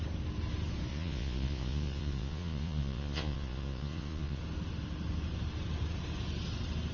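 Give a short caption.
Long-reach excavator's diesel engine running steadily as it works, with a few sharp clanks now and then.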